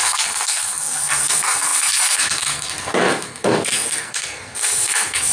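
Aerosol spray can of clear coat hissing in repeated bursts as it is sprayed over a painting, with two louder blasts a little past halfway.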